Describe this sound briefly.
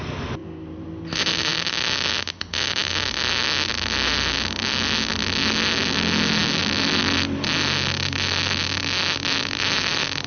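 Gas-shielded MIG welding arc sizzling steadily as a continuous drag (pull) bead is run on thick steel angle.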